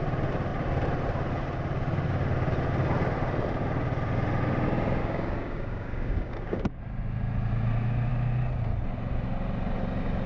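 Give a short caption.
Kawasaki Versys 650 parallel-twin motorcycle engine running under way, under a heavy wash of wind and tyre noise over cobblestone paving.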